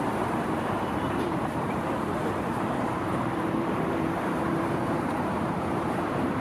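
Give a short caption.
Busy city street ambience: steady traffic noise mixed with the chatter of passing pedestrians.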